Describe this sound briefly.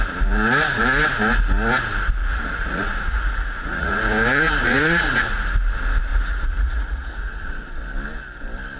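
Dirt bike engine revving up and easing off again and again.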